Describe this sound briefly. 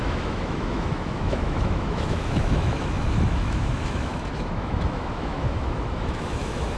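Wind rushing and buffeting over the microphone of a moving bicycle, over continuous road and traffic noise.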